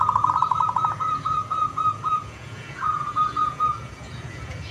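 Zebra dove (perkutut) cooing: a fast string of short, clear coos that slows over about two seconds, then a second, shorter run about three seconds in.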